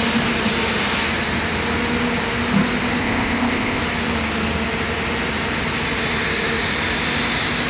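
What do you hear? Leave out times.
Steady machinery running with a hiss, with a few knocks.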